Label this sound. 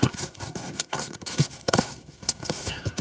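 foam board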